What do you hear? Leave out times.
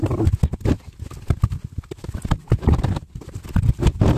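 Firewood being handled and stacked: irregular sharp knocks and clunks of split logs, with scuffing and rustling between them.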